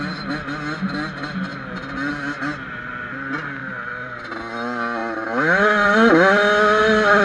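Yamaha YZ85 two-stroke dirt bike engine heard from the rider's helmet, running at part throttle with a bobbing note and scattered clicks over the first few seconds. About five and a half seconds in it revs hard and gets much louder, dips briefly, then holds high.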